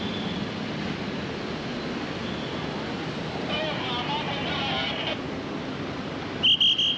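Steady street traffic noise, with a traffic police whistle sounding a few short, loud, high blasts about six and a half seconds in. Voices pass by in the middle.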